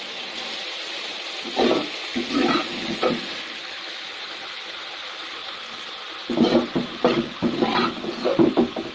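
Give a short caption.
A teler pitha (rice-flour batter cake) deep-frying in oil in a cast-iron kadai, sizzling steadily.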